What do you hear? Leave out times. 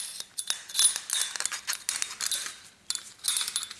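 Halogen heating lamp being slid into a laser printer's hollow metal fuser roller.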